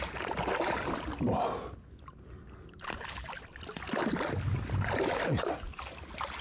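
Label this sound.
water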